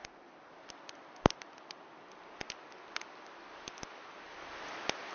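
Wood campfire crackling: irregular sharp pops over a soft steady hiss, with the loudest pop about a second in.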